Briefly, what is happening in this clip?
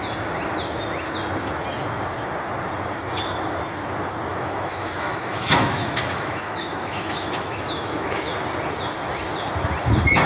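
Heil Half Pack Odyssey front-loader garbage truck running as its hydraulic forks pick up a dumpster and raise it over the cab, with sharp metal bangs from the dumpster.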